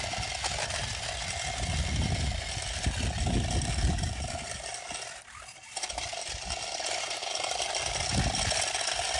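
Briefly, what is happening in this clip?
Toy-grade Tyco RC Lightning McQueen car running on a concrete sidewalk.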